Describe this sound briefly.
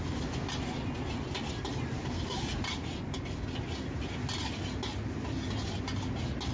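A metal ladle stirring and scraping through thin gravy in a large steel wok.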